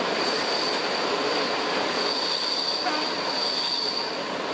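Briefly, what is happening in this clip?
Passenger train heard from an open carriage window as it runs along the track: a steady rumble and clatter of wheels on rails.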